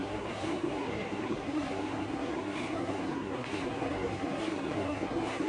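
A knife blade cutting through pastry dough and tapping the worktop, faint ticks about once a second, over a loud steady hum.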